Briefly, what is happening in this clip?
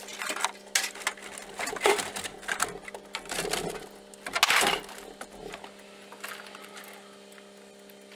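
Scrap steel being unloaded by hand from a pickup truck bed: irregular clanks, bangs and scrapes as sheet-metal panels and a steel hot water tank are dragged across the bed and dropped off. A steady low hum runs underneath.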